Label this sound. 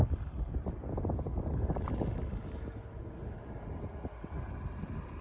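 vehicle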